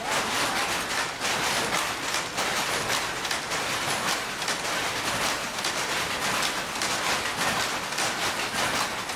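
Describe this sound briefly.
Power looms weaving cloth, running with a loud, steady, rapid mechanical clatter.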